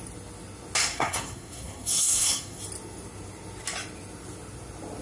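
Kitchen utensils clinking and knocking: two sharp knocks about half a second in, a brief clattering rattle a second later, and one more lighter knock about three and a half seconds in.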